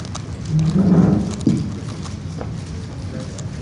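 Megaminx, a twelve-faced twisty puzzle, being turned fast, its plastic layers clacking in quick irregular clicks. About a second in, a person's voice is heard briefly in the background and is the loudest sound.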